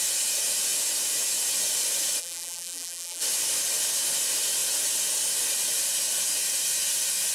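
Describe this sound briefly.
Loud, steady hiss of compressed air blasting inside a component test machine.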